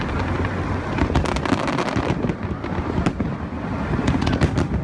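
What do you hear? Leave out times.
Aerial fireworks going off without a break: many overlapping bangs and crackles from bursting shells over a continuous low rumble.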